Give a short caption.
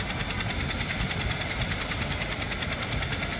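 Military helicopter running steadily with its main rotor turning: a continuous turbine-and-rotor noise with a fast, even pulse.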